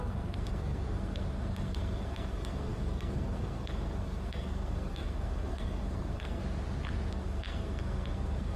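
Light sharp clicks, about one or two a second and loosely regular, over a steady low hum.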